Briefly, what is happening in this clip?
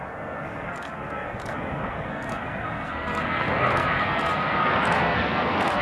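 Airbus A340-300 airliner on final approach, its four CFM56 turbofans making a jet roar with a high whine.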